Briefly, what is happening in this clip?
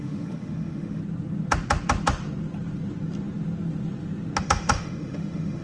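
A Cecotec Cecofry air fryer preheating, its fan running with a steady low hum.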